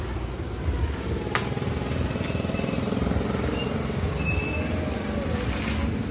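A motor running with a steady low rumble, and a single sharp click about one and a half seconds in.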